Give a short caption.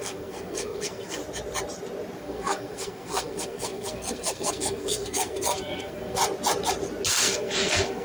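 Pencil scratching on paper in many short, quick strokes as hair is sketched from the roots outward.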